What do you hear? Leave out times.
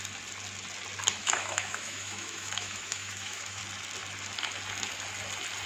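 Sabudana vadas deep-frying in hot oil in a pan: a steady sizzle with a few louder crackles and spits, under a faint low electrical hum.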